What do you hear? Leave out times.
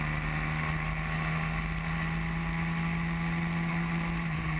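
Racing kart engine heard from onboard at racing speed, its pitch slowly climbing on the throttle and falling off into corners several times.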